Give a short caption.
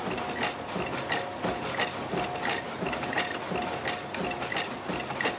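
Automatic spoke-making machine for motorcycle wheel spokes running. It makes a fast, steady metallic clatter.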